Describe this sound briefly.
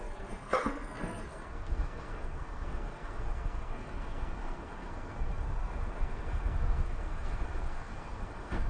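Road traffic on a town street: motor vehicles running under a steady low rumble.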